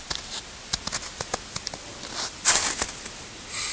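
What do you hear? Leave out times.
A moose at close range at a salt lick on a stick, making scratchy rustling with scattered clicks and crunches as it works at the salt and its fur brushes the trail camera.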